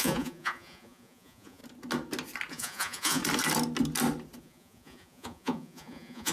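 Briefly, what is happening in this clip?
Sherwood DD-1010C cassette deck's transport keys and cassette doors being worked: a string of sharp plastic clicks and clunks in several clusters as buttons are pressed and a door pops open.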